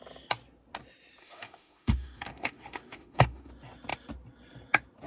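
Wooden packing crate being handled: an irregular run of clicks and knocks on wood, with several heavier thumps from about one and a half seconds in.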